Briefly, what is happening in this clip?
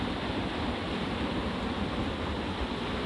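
Steady rushing of a waterfall's falling water.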